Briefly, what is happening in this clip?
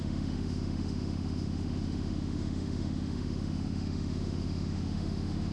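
Harley-Davidson motorcycle's V-twin engine running steadily at cruising speed, heard from the moving bike.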